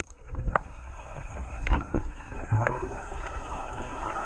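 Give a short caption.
Muffled water sloshing and bubbling heard through a camera held underwater in its waterproof housing, with a low rumble and scattered sharp clicks and knocks.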